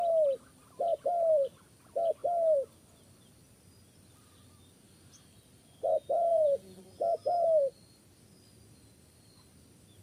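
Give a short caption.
Spotted dove cooing.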